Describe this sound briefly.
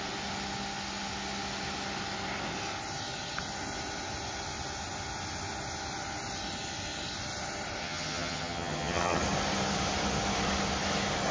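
Craftsman 1900 PSI pressure washer running, its water jet hissing steadily against a car's roof, glass and front bumper, with the machine's motor humming underneath.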